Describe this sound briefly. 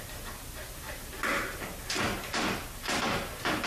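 Irregular clinks and knocks of metal parts and bolts being handled during assembly of an automatic transmission valve body.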